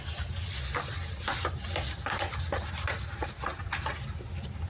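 A string of light, irregular clicks and rubbing sounds, about a dozen spread unevenly, like handling noise, over a steady low hum.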